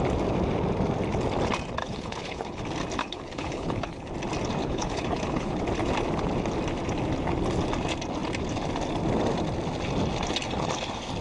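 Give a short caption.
Mountain bike descending a loose gravel and stone track: tyres crunching over the stones and the bike knocking and rattling over bumps, with wind rushing over the camera microphone.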